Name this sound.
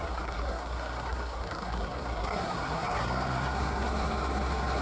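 tractor engine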